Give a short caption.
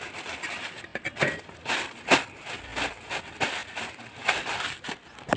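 Rustling, crinkling and small knocks as a lump of khoya is handled and unwrapped from its wrapping, in irregular bursts with many short clicks.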